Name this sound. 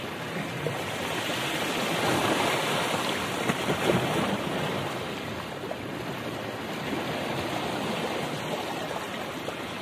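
rushing noise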